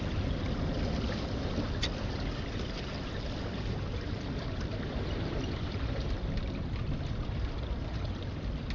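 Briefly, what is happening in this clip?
Water rushing steadily along the hulls of a Marples Seaclipper trimaran as it sails downwind, with wind rumbling on the microphone.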